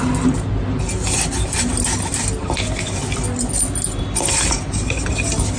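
Stainless steel mixer-grinder jar and steel bowl giving light, scattered metallic clicks and taps as ground powder is scraped and tipped out of the jar into the bowl.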